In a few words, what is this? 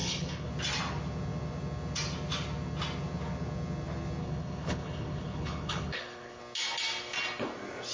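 engine hoist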